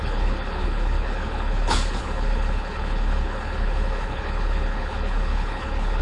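Twin Cummins diesel engines of a BEML OHE inspection car idling with a steady low rumble. A short sharp hiss cuts in about two seconds in.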